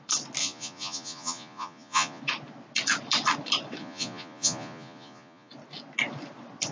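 Close-up mouth sounds of chewing fried tilapia: an irregular run of crisp clicks and smacks, thickest in the first half and thinning out toward the end.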